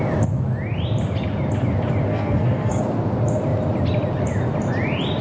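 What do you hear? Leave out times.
A mixed flock of golden-crowned kinglets and yellow-rumped warblers calling: many high, thin chips and short notes, with quick upward-sliding notes now and then. Steady outdoor background noise runs underneath.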